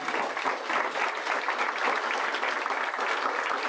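Audience applauding: dense, steady clapping that starts right as the speaker finishes a sentence.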